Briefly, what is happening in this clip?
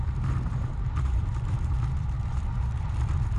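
Steady wind rush and rolling road noise at speed, picked up by a camera microphone on a moving bicycle: a loud, even low rumble with a fainter hiss above it.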